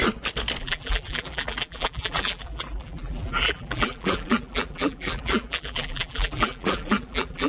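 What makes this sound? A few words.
hamster eating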